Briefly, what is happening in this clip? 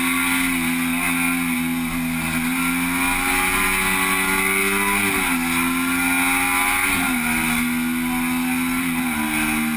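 Motorcycle engine heard from on the bike while riding, with a constant rush of wind.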